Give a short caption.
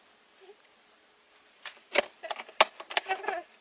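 Gaming-chair parts being handled and fitted by hand: scattered clicks, taps and rustles of the armrest and fittings.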